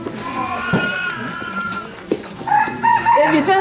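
A rooster crowing once: one long call of about two seconds, rising slightly in pitch.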